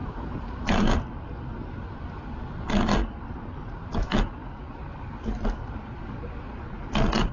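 Steady riding noise from an e-bike on a path, broken by five short clattering rattles a second or two apart, one of them doubled, as the bike and its mounted camera jolt over bumps.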